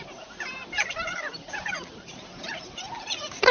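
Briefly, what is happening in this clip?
Camera being handled.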